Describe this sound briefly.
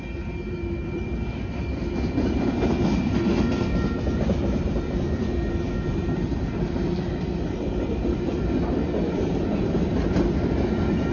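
Freight train cars rolling past, with the steady rumble and clatter of steel wheels on the rails.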